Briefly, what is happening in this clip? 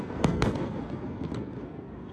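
Aerial fireworks shells bursting overhead.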